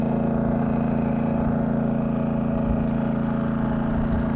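An engine running steadily at one even pitch, a continuous low drone with no change in speed.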